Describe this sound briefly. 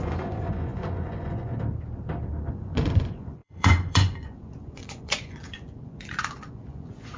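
Kitchen tap running steadily into a stainless-steel sink while grilled eggplant is rinsed and peeled under the stream. After the water stops, a few sharp knocks and clinks on ceramic dishes.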